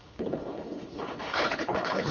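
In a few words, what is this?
bowling pins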